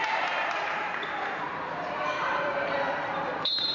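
Players and spectators shouting in an echoing sports hall as dodgeballs are thrown and bounce off the wooden floor. Near the end, a referee's whistle sounds with a steady high tone.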